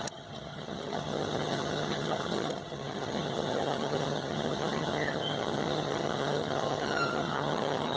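Airport escalator running as it carries its riders down: a steady rattling rumble from the moving steps, with a few brief squeaks.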